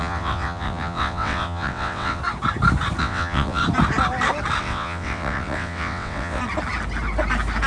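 A backyard flock of ducks and chickens calling: a steady run of quick, short duck quacks with hens clucking among them.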